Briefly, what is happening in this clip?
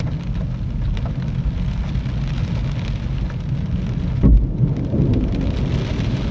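Thunderstorm: steady rain with thunder rumbling.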